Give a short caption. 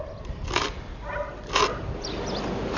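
Hand auger boring lengthwise into a pine branch.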